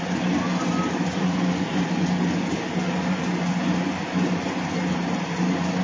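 Television sound recorded off the set: a steady low hum and hiss, with the DVD preview's program audio muffled underneath.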